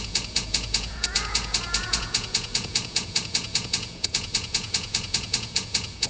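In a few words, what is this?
clicking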